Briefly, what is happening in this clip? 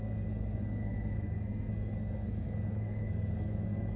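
Helicopter turbine engine and rotor running steadily: a constant low drone with a steady high whine over it.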